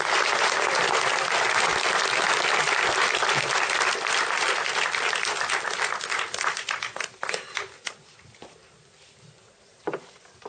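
Theatre audience applauding: dense clapping that thins out about six and a half seconds in and dies away to a few scattered claps.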